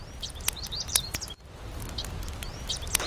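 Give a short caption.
Small birds chirping, with short sharp clicks among the calls.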